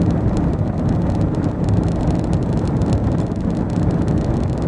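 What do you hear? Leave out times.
Car engine and road noise heard from inside the moving car: a steady low drone whose pitch shifts up and down with speed and gear changes.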